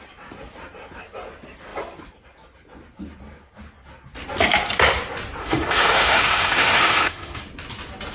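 Dry pet food poured into a metal bowl: a loud, dense rattle of kibble starting about four seconds in with a sharp clink and lasting about three seconds, after a few faint clicks.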